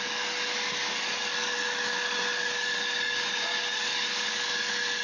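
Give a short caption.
Vacuum cleaner running steadily with a whine, vacuuming out a car's floor.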